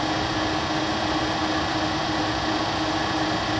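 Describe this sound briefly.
Warner & Swasey No. 3 ram-type turret lathe running, its turret ram traversing under power feed: a steady mechanical hum with a constant tone.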